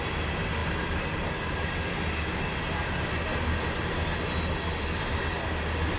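Freight train of covered hopper cars rolling past at steady speed on curved track: a continuous rumble and clatter of wheels on rail, with faint steady high-pitched ringing above it.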